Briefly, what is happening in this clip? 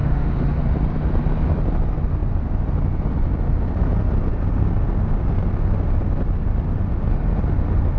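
Husqvarna Norden 901's parallel-twin engine running steadily under way, mixed with heavy wind rush on the microphone.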